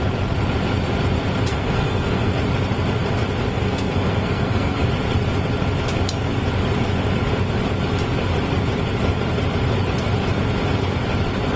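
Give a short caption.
GE diesel-electric locomotive No. 4542 idling at a standstill: a steady, unchanging engine rumble, with occasional faint clicks.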